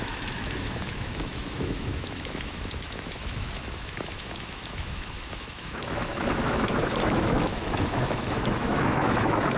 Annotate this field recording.
Tormenta de verano a su paso por Sant Bartomeu, resonando en los campos, valles y colinas que rodean el pueblo.